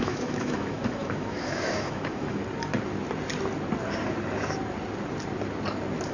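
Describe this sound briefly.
A person chewing a mouthful of rice and curry eaten by hand, with soft wet mouth sounds and scattered short clicks and smacks.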